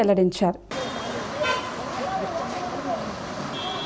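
A voice-over ends about a second in, giving way to outdoor street noise: a steady hiss with faint voices shouting, a short horn toot about halfway through, and a high steady beep starting near the end.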